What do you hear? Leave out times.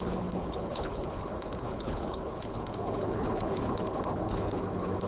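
Airliner cabin noise as the aircraft rolls on the ground: a steady engine and rolling rumble with a low hum, dotted with frequent light clicks and rattles.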